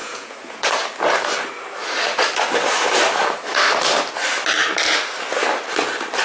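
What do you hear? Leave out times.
Packing tape being picked at and pulled off a cardboard box, with the cardboard scraped and handled: irregular scratchy rustles and crackles.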